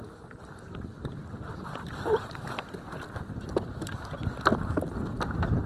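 Wind rumbling on the microphone, with scattered clicks and knocks of gear being handled in a plastic fishing kayak; the sharpest knock comes about three quarters of the way in.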